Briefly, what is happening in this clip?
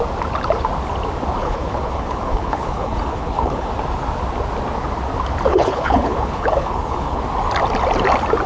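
Steady rush of a small flowing river, broken by scattered splashes and water sloshes as a hooked chub is played and drawn in to hand.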